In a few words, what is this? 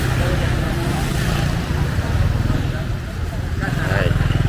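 motorbike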